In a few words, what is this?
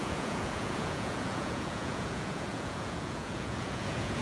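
ocean surf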